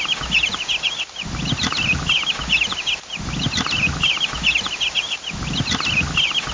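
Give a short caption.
Columbian Wyandotte chicks peeping continuously in quick, high-pitched runs.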